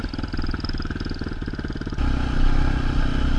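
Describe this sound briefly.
Sport quad (ATV) engine running under way along a dirt trail, steady, with a clatter from the machine.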